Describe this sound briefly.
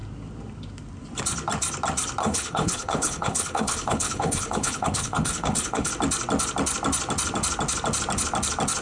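Small horizontal true diesel model engine (20 mm bore, 40 mm stroke, running on kerosene and lamp oil) running steadily with an even, rapid beat.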